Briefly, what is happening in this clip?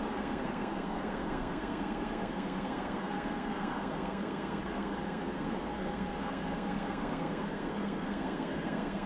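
Osaka Municipal Transportation Bureau 66 series subway train (early-batch GTO-VVVF car) running between stations, heard from inside the car.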